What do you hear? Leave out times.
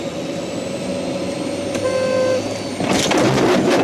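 Tyre and rain noise of a car driving on a wet highway.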